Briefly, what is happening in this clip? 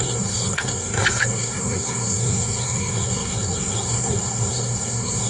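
Insects droning steadily at a high pitch, with an even, regular chirping under the drone.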